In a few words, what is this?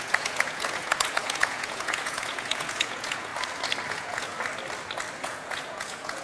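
applause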